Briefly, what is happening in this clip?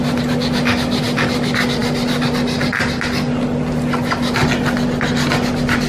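Kitchen knife cutting and scraping the skin off a prickly pear pad on a plastic cutting board: scattered short scrapes and clicks.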